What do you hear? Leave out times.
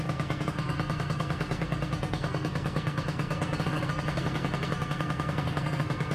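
Kawasaki Ninja R's 150 cc two-stroke single-cylinder engine running at a steady speed with a fast, even popping beat, on its test run after a major service. Its piston is worn and carbon-crusted and its cylinder scored, the cause of the engine's rough sound.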